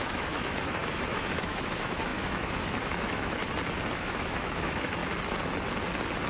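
Heavy rain and fast-flowing floodwater making a steady, even rushing noise.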